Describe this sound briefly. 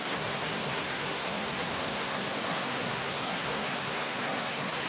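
Steady rushing roar of a waterfall, creek water pouring over stepped sandstone ledges into a pool.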